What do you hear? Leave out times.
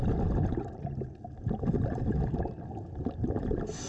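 Scuba diver breathing through a regulator underwater.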